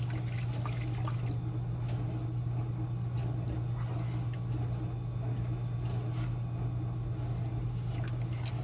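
A spatula stirring a thick cream sauce in a nonstick sauté pan: soft wet sloshing with faint light clicks, over a steady low hum.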